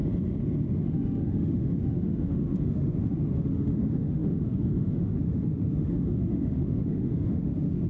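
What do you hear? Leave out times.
Cabin noise inside a Boeing 737-900 climbing just after takeoff: its CFM56 engines at climb power and the rushing airflow, a loud, steady low rumble with little high-pitched sound in it.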